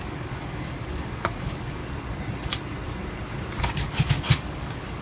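Dull kitchen knife cutting through raw chicken at a joint, giving scattered soft clicks and crackles, with a quick cluster of them about three and a half seconds in.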